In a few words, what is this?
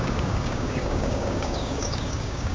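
rain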